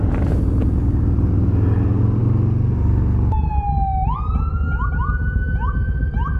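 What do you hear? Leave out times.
An emergency vehicle's siren wailing in long rising and falling sweeps, with a quick yelping stretch early on, over the steady low run of a Harley-Davidson V-twin and wind at riding speed.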